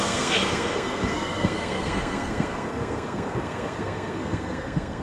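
Passenger train running along the track, a steady rumble with faint high wheel-squeal tones, dying away slowly as it moves off.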